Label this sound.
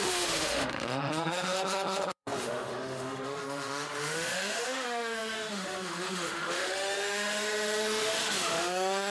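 drifting car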